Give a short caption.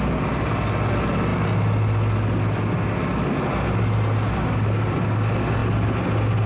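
A patrol vessel's engines running steadily under way: a constant low drone with a steady hum over a hiss of water and machinery noise.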